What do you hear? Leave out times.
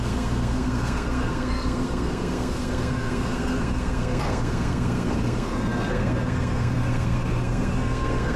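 Steady hum of a convenience store's refrigerated display cases, drink coolers and ventilation running.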